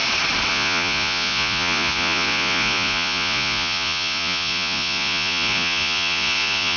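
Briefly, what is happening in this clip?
Electric dirt bike ridden along a paved street: a steady high-pitched motor whine over a constant rush of wind and tyre noise.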